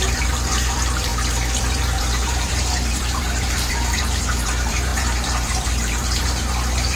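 Aquarium water trickling and dripping steadily, over a steady low electrical hum from the tank's running equipment.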